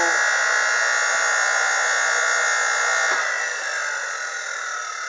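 Single-phase capacitor-start AC induction motor running at full speed with a steady electric whine, fresh from starting up on a separate 240-volt outlet, which shows the motor itself is sound. About three seconds in there is a click as the power is cut, and the motor winds down, its whine slowly falling and fading.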